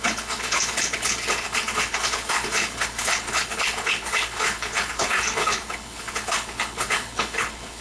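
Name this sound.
screwdriver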